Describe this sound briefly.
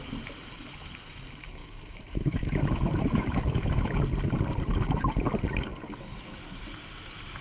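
Scuba diver breathing through a regulator underwater.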